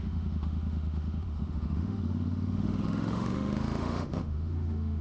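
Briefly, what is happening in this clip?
Royal Enfield Interceptor 650 parallel-twin, bored out to 865 cc and breathing through an Atom full-system exhaust, heard from the saddle while riding.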